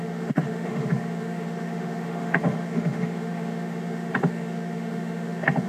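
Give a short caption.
Steady electrical hum picked up by a poor-quality recording microphone, with a few faint short clicks spread through it.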